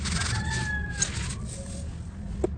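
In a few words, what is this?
cement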